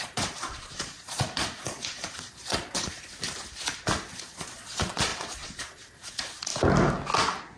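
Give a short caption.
A deck of tarot cards being shuffled by hand, the cards flicking and tapping against each other in quick, irregular clicks.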